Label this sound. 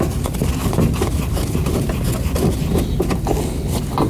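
nut driver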